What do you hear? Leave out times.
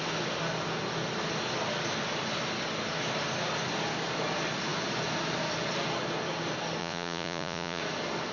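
Steady, loud machinery noise of a running sawdust-fired biomass steam boiler plant: a dense constant noise with a low hum underneath and no breaks or impacts.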